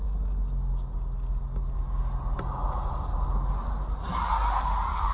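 Car driving, heard from inside the cabin through a dashcam microphone: a steady low rumble of engine and road with a low engine hum. A louder rushing noise comes in about four seconds in and holds.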